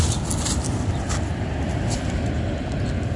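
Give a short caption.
Low rumbling wind noise on the phone's microphone.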